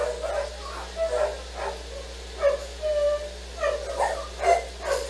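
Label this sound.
dog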